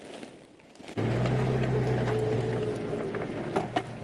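Safari game-drive vehicle's engine running steadily with a low, even hum, cutting in suddenly about a second in.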